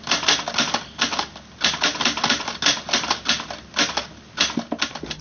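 Typewriter keys clacking in an uneven run of keystrokes that stops a little after five seconds in.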